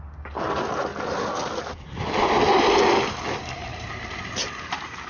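Gravel crunching and scraping under the spinning wheels of an electric hub-motor-driven dirt bike as it digs in and rides off. The noise is loudest about one and a half to two and a half seconds in, while the motor itself is near silent.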